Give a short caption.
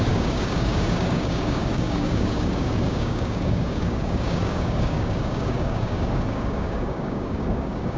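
Heavy rain on a moving car, heard from inside the cabin, with tyres hissing on the wet road and a low road rumble.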